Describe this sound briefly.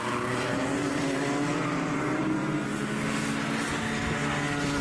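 Several racing kart engines running at speed, their pitch rising and falling as the karts accelerate and slow through the corners.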